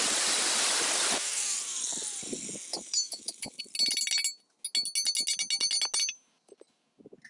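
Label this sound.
hammer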